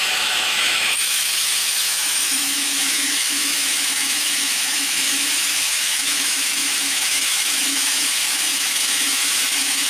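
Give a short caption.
Small electric fluid-extraction pump sucking power-steering fluid out of the reservoir through a thin tube: a steady hiss of suction.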